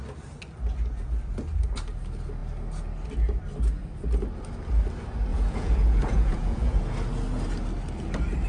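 Light clicks and scrapes as an exterior truck door handle's plastic and metal parts are fitted into the door, over an irregular low rumble.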